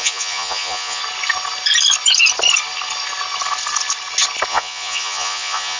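Hand screwdriver turning a screw into a metal bracket, with small clicks and scrapes of metal parts and a run of squeaky bursts about one and a half seconds in, over a steady hiss.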